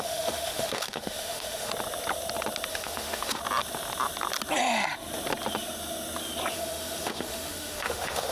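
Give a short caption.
Live steam model boat running on the water, heard from a camera mounted on its cab: a steady mechanical hum with a constant high tone over a wash of noise.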